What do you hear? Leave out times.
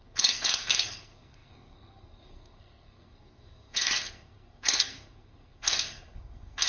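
Cordless water flosser's pump running and spraying a jet into a plastic cup, with a fast rattling buzz.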